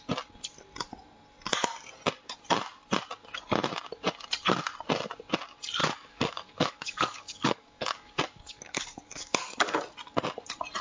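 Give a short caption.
Close-miked crunching of hard ice slabs being bitten and chewed.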